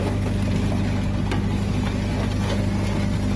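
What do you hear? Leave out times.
Rock salt grinder machine running with a steady low hum, while lumps of rock salt clatter and click against the steel hopper as they are pushed in by hand.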